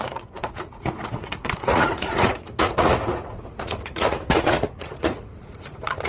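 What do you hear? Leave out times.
Clear plastic blister packaging and a plastic bag being handled as small action figures are unpacked.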